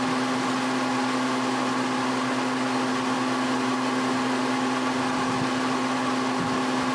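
A steady, even machine hum with a constant hiss, unchanging throughout.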